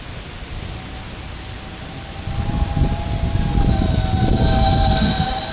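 Small brushless FPV racing quadcopter (Walkera Rodeo 110 with tri-blade props) flying toward the microphone: its motor and propeller whine comes in about two and a half seconds in and holds a steady high pitch. Wind rumble on the microphone throughout.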